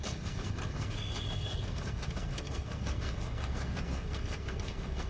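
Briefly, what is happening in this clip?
Vegetables being sliced on a stainless-steel flat grater over an aluminium pot: quick, repeated scraping strokes of carrot and cucumber across the blade.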